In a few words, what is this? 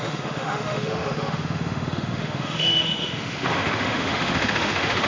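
traffic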